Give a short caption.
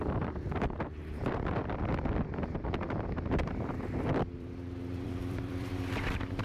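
Motorcycle engine running while riding, with heavy wind buffeting on the microphone.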